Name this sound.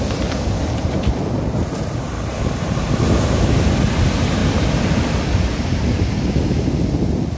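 ocean waves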